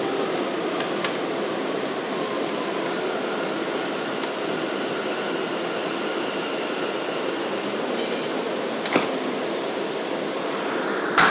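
Interior of an R179 subway car running on elevated track: a steady rumble of wheels on rail with a faint whine, and a few sharp knocks, the loudest near the end.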